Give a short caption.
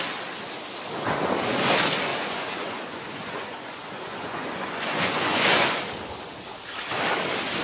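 Ocean surf.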